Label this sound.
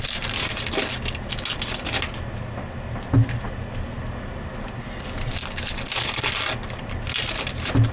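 plastic crinkling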